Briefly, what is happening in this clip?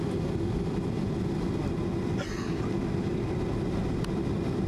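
Steady cabin noise inside a Boeing 737-300 taxiing after landing: the engines' hum at taxi power mixed with the low rumble of the aircraft rolling along the taxiway.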